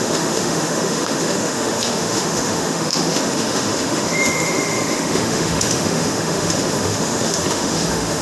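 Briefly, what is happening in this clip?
A person chewing and eating rice with chicken by hand, with soft wet mouth sounds over a steady background hiss.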